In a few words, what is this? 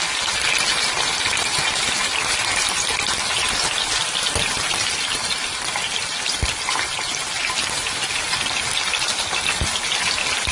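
frying fish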